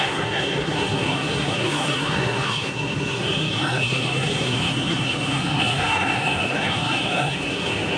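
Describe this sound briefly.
Motorcycle and car engines running alongside, with men shouting and calling out over them.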